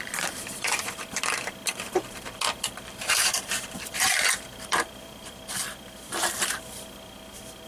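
A new copper spark plug and its cardboard box being handled on a workbench: the box rustling as it is opened, with light metallic clicks and clinks as the plug is taken out and handled. The noises come as a string of short, sharp bursts and die away near the end.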